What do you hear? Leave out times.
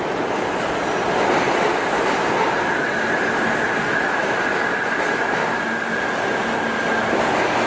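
New York City subway train pulling into the station and rolling past along the platform.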